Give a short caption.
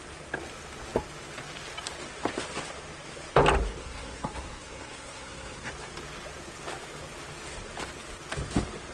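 Steady hiss of rain.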